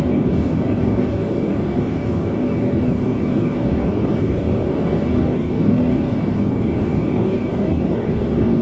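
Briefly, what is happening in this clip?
Steady engine and rushing-air drone of a small passenger plane in flight, heard inside the cabin, with a few faint held tones over it.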